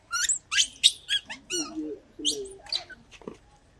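A bird chirping a rapid series of short, high, sweeping calls in two bursts, with a brief pause between them.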